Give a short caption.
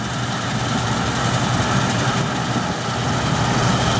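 Combine harvesters running while cutting wheat, among them a tracked Claas Lexion.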